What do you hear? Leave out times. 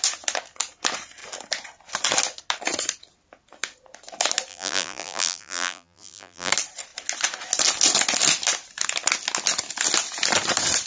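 A foil-lined plastic blind-bag pouch crinkling and crumpling in the hands in irregular bursts with short pauses as it is worked open.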